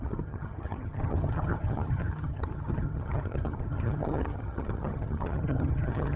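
Mountain bike being ridden over rough, rocky trail: wind buffeting the microphone over a low rumble, with a continuous run of irregular rattles and knocks from the bike and tyres.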